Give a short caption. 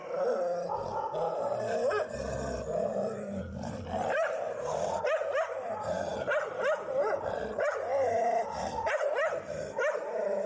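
Dogs fighting: continuous growling and snarling.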